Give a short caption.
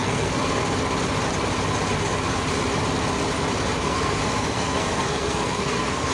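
Steady road and vehicle noise from the passenger seat of a moving trysikad (sidecar tricycle), with a few faint steady tones running through it.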